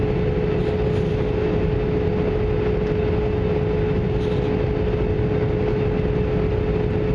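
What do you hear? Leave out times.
Steady drone of an airliner cabin in flight.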